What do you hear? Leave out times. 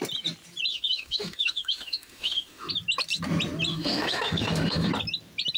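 Two-day-old Aseel chicks peeping in a quick, continuous stream of high chirps. A mother hen clucks in several short bouts.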